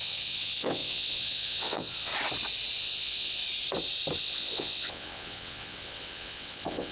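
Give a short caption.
A steady high insect chorus.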